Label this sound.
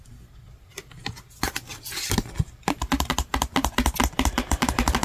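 fingernail tapping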